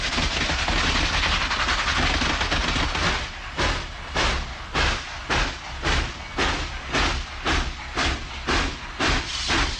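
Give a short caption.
Steam locomotive working.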